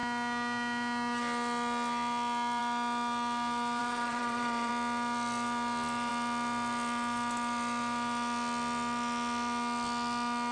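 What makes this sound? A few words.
planer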